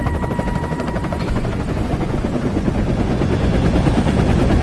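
Rapid, steady beating of a UH-1 Huey helicopter's rotor, mixed with machine-gun fire.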